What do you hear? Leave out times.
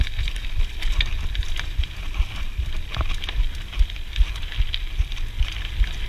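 Scott Genius full-suspension mountain bike ridden along dirt singletrack: tyre noise on the dirt with frequent clicks and rattles from the bike over bumps, under a low rumble of wind buffeting the camera's microphone.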